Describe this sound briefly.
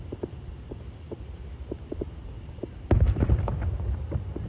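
A firework shell bursting in the sky.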